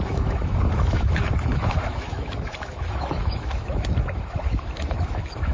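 Seawater sloshing and splashing around people wading through the shallows while hauling a fishing net, with a low rumble of wind on the microphone.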